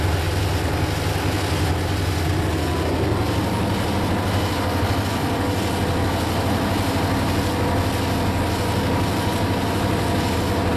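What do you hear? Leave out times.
Diesel locomotive engine running as the locomotive moves slowly, heard from the cab and side walkway.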